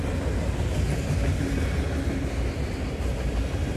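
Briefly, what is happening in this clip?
Norfolk Southern freight train's autorack cars rolling past at close range: a steady rumble of steel wheels on rail, clicking over the rail joints.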